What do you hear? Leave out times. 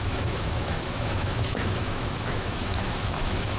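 Large pot of water boiling hard on an outdoor stove: a steady hissing bubble.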